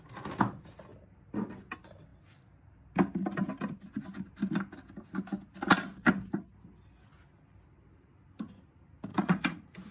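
Objects knocking, rattling and scraping in a wooden toolbox as it is handled. The irregular knocks come in clusters about three, six and nine and a half seconds in.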